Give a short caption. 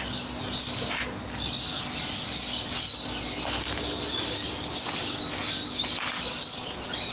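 Birds chirping steadily over the steady hum of an air-conditioning unit.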